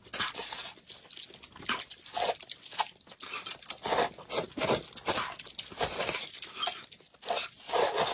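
Noodles slurped from bowls of broth in repeated short, irregular bursts, with chewing in between.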